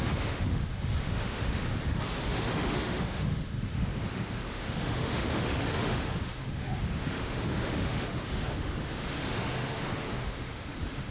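Small wind-driven lake waves washing onto the shore in surges every few seconds, over a steady low rumble of wind buffeting the microphone.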